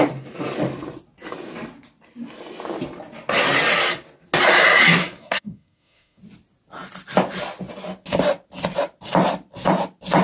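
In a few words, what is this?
knife chopping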